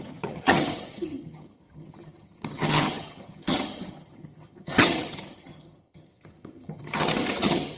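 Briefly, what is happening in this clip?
Packing tape and plastic wrap being cut with scissors and torn off a cardboard box: a run of irregular ripping, crinkling and scraping noises.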